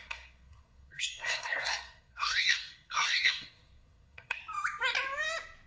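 Rose-ringed parakeet making a string of squeaky calls whose pitch swoops up and down, in two groups with a short pause between, after a few quick clicks at the start.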